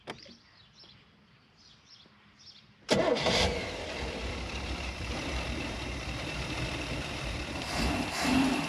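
Newly built 350 cubic-inch Chevy V8 marine engine of a ski boat: a couple of clicks, then the engine comes in abruptly about three seconds in and runs steadily, swelling slightly near the end.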